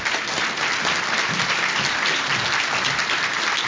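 Audience applauding, a steady wash of many hands clapping.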